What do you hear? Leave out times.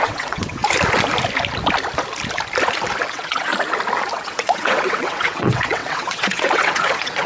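Kayak being paddled: paddle blades dipping and splashing, with water trickling and dripping in a busy, irregular patter of small splashes.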